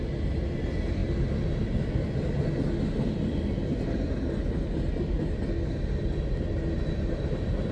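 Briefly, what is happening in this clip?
Freight cars of a CSX manifest train rolling past, making a steady rumble and clatter of steel wheels on the rails.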